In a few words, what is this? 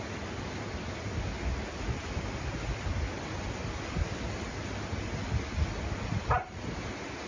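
dog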